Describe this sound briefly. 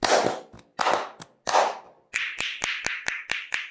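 Head-massage tapping.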